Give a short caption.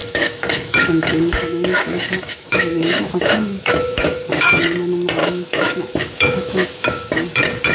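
Minced garlic frying in oil in an aluminium pot.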